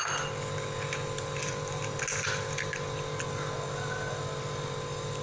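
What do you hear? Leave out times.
An egg being tapped on the rim of a glass bowl and cracked open.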